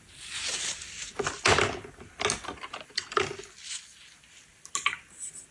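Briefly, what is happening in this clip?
Watercolour painting tools being handled: a series of small, sharp knocks and clicks in several clusters.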